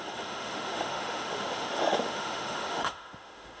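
A single sharp crack of an axe striking and splitting a firewood round, about three seconds in, over a steady background hiss that falls quieter just after the strike.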